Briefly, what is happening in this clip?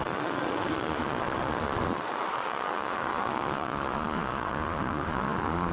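Steady motor vehicle engine noise with a continuous hiss over it and a low rumble that rises and falls.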